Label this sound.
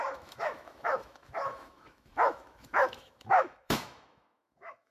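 dog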